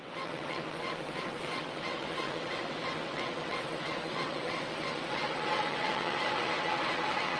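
CO2 laser engraving machine at work: a steady hissing rush with a motor whine. The whine comes in short repeated pulses, about three a second, then holds as a steady tone from about five seconds in.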